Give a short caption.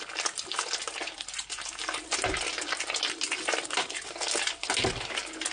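Wet, sticky slime squelching, popping and crackling as hands press, squish and knead it on a plate, with many small irregular clicks.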